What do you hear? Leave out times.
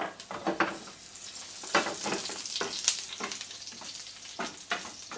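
Garlic cloves sizzling in hot oil in a nonstick frying pan, stirred with a wooden spatula that knocks and scrapes against the pan again and again.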